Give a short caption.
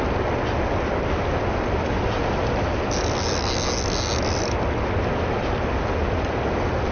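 Steady rushing of churning water below a dam.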